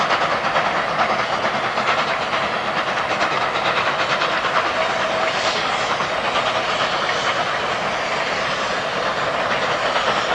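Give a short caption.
Narrow-gauge steam freight train climbing a 4 percent grade: the mid-train helper steam locomotive working hard, with the steady rolling rumble and clatter of the freight cars and some steam hiss.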